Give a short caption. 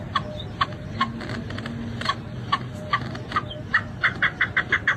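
Chukar partridge calling: scattered short chuck notes.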